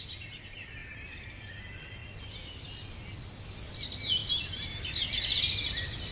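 Birdsong: several birds chirping and trilling at once, growing busier and louder about halfway through.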